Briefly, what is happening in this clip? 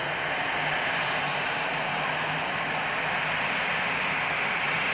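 Airbus A320 jet engines at taxi power, growing steadily louder as the aircraft approaches.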